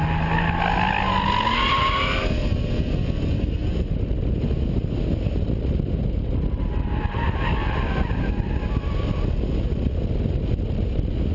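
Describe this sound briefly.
Car driven hard on a track, heard from inside the cabin: a steady drone of engine and wind, with the tyres squealing through corners.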